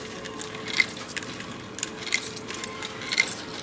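Yen coins clinking as they are fed one by one into a vending machine's coin slot, a sharp metallic clink about once a second.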